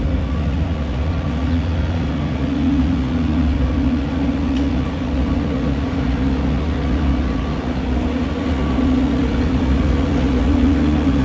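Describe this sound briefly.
A vehicle engine running steadily.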